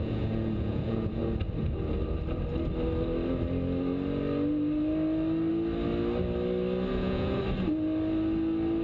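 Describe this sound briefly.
Porsche 997 GT3 RS race car's flat-six engine, heard from inside the cabin under hard acceleration. Its note climbs through the revs and drops sharply at each upshift, several times, over a steady low rumble of road and drivetrain noise.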